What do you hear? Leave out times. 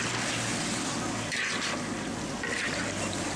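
Metal spatula and perforated skimmer scraping and stirring raw chicken pieces in a large steel wok, in repeated strokes, with the chicken frying over a turned-up flame.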